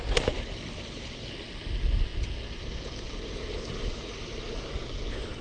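Wind buffeting the microphone of a chest-mounted action camera: a low, gusty rumble that swells about two seconds in. A couple of sharp clicks come right at the start.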